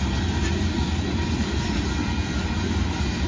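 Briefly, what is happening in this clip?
Freight cars of a loaded Union Pacific limestone train rolling past steadily, steel wheels on the rails making a continuous heavy rumble.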